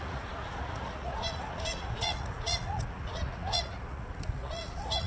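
A flock of swans calling across open water: a string of short calls, each rising and falling in pitch, coming thicker from about a second in, over a steady low rumble.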